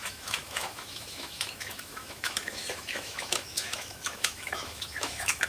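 Crispy deep-fried battered mushrooms crunching, as they are chewed up close and as the crisp batter is pulled apart by hand; many short, irregular crackles.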